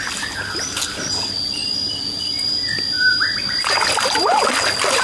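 Hands splashing and sloshing in shallow muddy water while groping for fish, starting suddenly about four seconds in. Before that it is quieter, with a steady high insect tone behind.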